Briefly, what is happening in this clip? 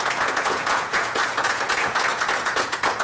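An audience applauding, many hands clapping at once in a dense, loud run.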